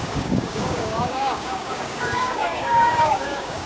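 Wind buffeting the microphone at an outdoor pool, then high-pitched voices shouting and calling from about a second in, rising and falling in pitch.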